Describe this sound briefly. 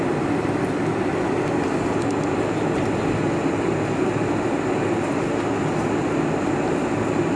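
Steady cabin noise inside a Boeing 747-400 combi taxiing: the low hum of its four jet engines at low thrust mixed with the rushing hiss of the cabin air, with a faint high whine above it.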